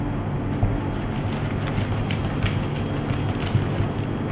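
Wooden spoon stirring and beating butter and grated parmesan into thick risotto in an aluminium saucepan: the mantecatura, the final creaming of the risotto. Over a steady crackly hiss and a low hum.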